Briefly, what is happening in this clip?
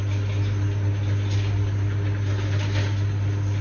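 A steady low hum with faint soft rustles coming and going over it.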